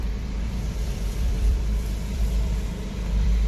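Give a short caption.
A coach bus turning and driving slowly past close alongside, its engine a low rumble that swells as the bus goes by, heard from inside a car.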